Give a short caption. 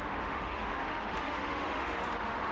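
Steady rumble of a moving vehicle, even in level throughout, with a few faint small clicks.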